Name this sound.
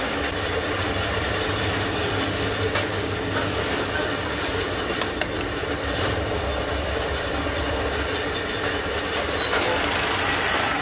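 press machine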